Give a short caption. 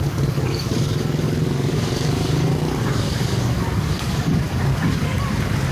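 Roadside street ambience: a steady low rumble of passing motor traffic.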